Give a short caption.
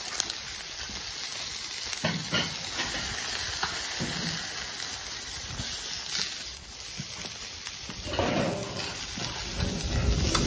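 Meat steaks sizzling on a charcoal kettle grill, with a few sharp clicks of metal tongs against the grate as the pieces are turned.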